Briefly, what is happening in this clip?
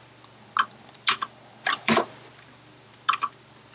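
Computer keyboard typing in short bursts of rapid keystrokes, with pauses and a few single key presses in between.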